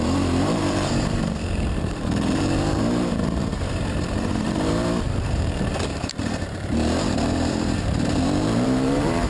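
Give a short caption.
Gas Gas dirt bike engine being ridden on a trail, its pitch rising and falling over and over as the throttle is opened and closed and the gears change.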